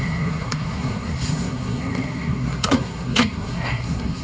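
Two sharp knocks about half a second apart as a diamond core bit is fitted onto the spindle of a stand-mounted core drill, over a steady low hum.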